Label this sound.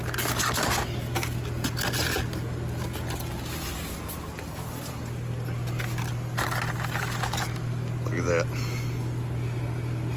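toy packaging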